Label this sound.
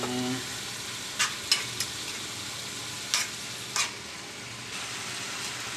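frying pan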